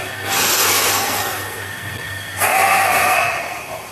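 A man taking one slow belly breath: a long, quiet inhale through the nose, then a shorter, louder exhale through the mouth starting about two and a half seconds in.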